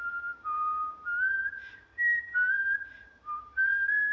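A person whistling a short tune by mouth: clear single notes, about eight of them, each held about half a second, stepping up and down in pitch with short breaks and small slides between some notes.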